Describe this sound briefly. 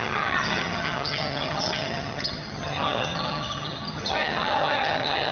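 A basketball bouncing on a hardwood gym floor amid players' shouting voices, echoing in a large hall.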